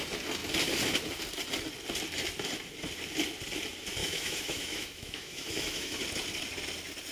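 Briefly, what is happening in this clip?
Footsteps crunching in snow and a loaded sled scraping and hissing over the snow as it is dragged.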